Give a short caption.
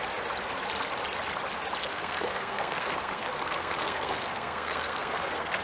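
Shallow river running fast over stones and pebbles: a steady rushing babble sprinkled with small splashes and trickles.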